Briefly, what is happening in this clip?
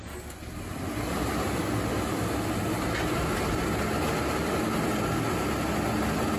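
Diesel recycling truck running.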